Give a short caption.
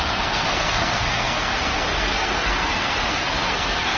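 Steady rushing hiss of water pouring into a canal lock chamber.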